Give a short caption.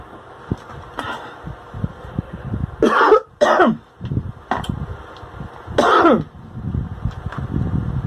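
Close mouth sounds of eating king crab: chewing and sucking meat from the shell, with small clicks of shell.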